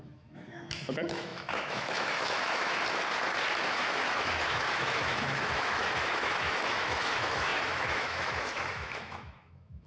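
Audience applauding for about eight seconds. The applause starts about half a second in and dies away near the end.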